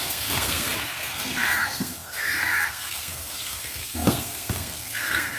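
A crow cawing three times. About four seconds in, there is a sharp knock of firewood being handled.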